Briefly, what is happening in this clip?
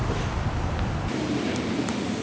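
Motor oil being poured from a plastic jug into a car engine's oil filler neck, a quiet steady pour with a few small clicks.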